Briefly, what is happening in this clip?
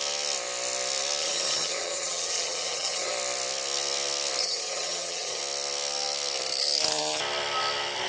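Pneumatic carving hammer buzzing as its chisel cuts rosette detail into Indiana limestone. The pitch dips and rises as the tool is worked, with a few brief pauses.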